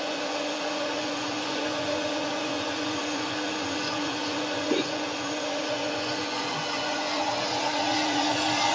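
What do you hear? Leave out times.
Three-head CNC router's spindles running with a steady whine.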